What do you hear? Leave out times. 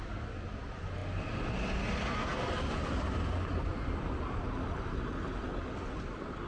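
City street traffic noise with a steady low rumble.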